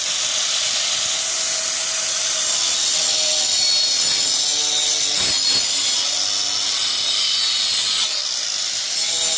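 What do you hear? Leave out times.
Angle grinder with a tungsten-grit multipurpose disc running and cutting into a wooden board: a continuous high whine and grinding noise whose pitch falls several times as the disc bites into the wood, with a few sharp clicks.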